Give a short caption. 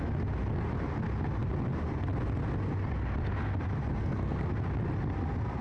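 Large fireworks display with many shells bursting at once, the bangs running together into a steady low rumble.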